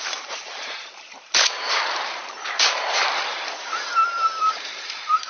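Two shotgun shots about a second and a quarter apart, each with a short echo trailing off. A thin, wavering whine follows near the end.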